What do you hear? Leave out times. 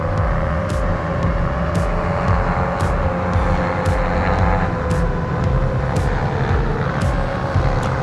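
Octocopter cinelifter in flight, its eight Axisflying AF310 motors spinning 7-inch tri-blade propellers in a steady hum whose pitch wavers slightly with throttle.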